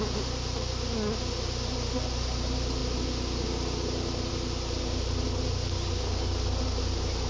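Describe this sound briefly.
A cloud of Carniolan honeybees buzzing in a steady drone as they fly around an open hive, stirred up after being shaken out of their package.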